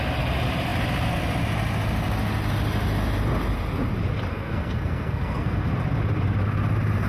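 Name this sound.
fire engine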